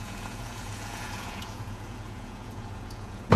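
Chicken keema mince cooking in tomato sauce in a pot on a high gas flame, sizzling and bubbling steadily over a low, even hum.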